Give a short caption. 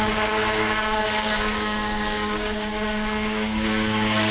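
XK K130 micro RC helicopter in flight: a steady electric whir from its rotors.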